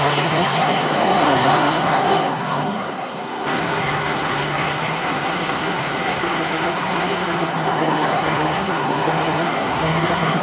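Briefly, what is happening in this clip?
Hwacheon M3-5AX five-axis CNC machining center milling an SUS304 stainless steel impeller under flood coolant: a steady spindle and cutting hum with the hiss of spraying coolant.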